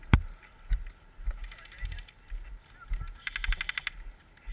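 Bursts of rapid airsoft gun fire, about fifteen shots a second, in two short bursts in the second half. A single sharp crack comes about a third of a second in, and irregular low thuds of movement and wind on the camera run underneath.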